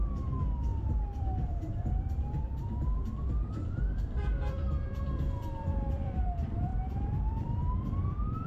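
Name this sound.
siren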